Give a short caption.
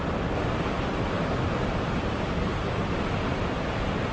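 A large waterfall's water falling and crashing without a break: a steady, dense rush, heaviest in the low range.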